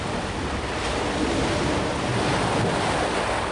淡水海關碼頭, New Taipei City - Sound wave
At the quayside, Sound wave, The sound of the river
Zoom H2n MS+XY
Tamsui District, New Taipei City, Taiwan, 24 August